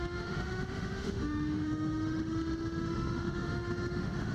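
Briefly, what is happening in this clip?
Suzuki GSX650F's inline-four engine accelerating hard, its pitch climbing steadily.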